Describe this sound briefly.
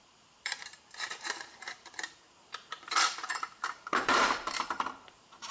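Metal parts of a bottle glass cutter clinking, rattling and knocking in irregular bursts as its angle bracket is turned around and refitted on the steel base plate.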